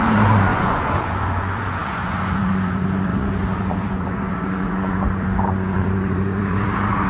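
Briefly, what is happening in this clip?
Road traffic running along the bridge.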